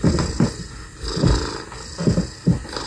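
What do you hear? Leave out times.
A person imitating a cat's purr.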